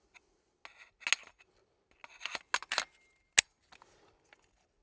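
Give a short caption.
Sharp metallic clicks and clacks of an AR-10 rifle's upper and lower receivers being handled and fitted together, coming at irregular intervals.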